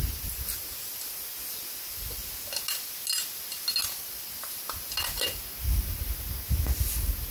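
Light metallic clinks, about five between two and a half and five and a half seconds in, as the pot and kettle of a Trangia camp stove are handled. A low rumble follows near the end.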